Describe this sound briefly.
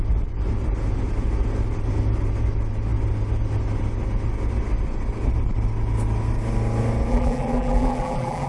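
Toyota AE86's four-cylinder engine pulling hard through two gears.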